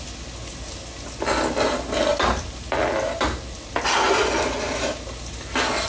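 Diced onion scraped off a flexible plastic cutting mat with a knife into a pot of melted butter, in several rough scrapes with a few sharp taps of the knife against the mat and pot rim. Under it, the butter sizzles steadily.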